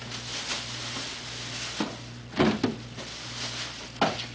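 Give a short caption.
A pantry door opening and things being handled on the shelves.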